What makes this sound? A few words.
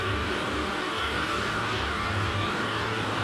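background noise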